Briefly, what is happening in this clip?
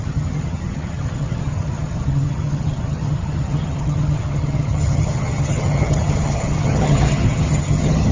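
Whole Atlantic croaker sizzling in a wire grill basket over charcoal, marinade and juices crackling on the hot coals.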